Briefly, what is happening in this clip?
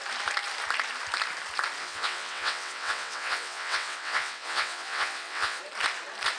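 Large theatre audience applauding.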